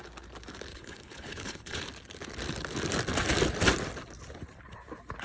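Close rustling and crinkling handling noise right at the microphone, with scattered clicks, building to its loudest about three and a half seconds in, then thinning to a few clicks before it stops.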